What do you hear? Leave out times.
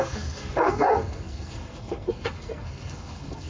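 Chickens clucking.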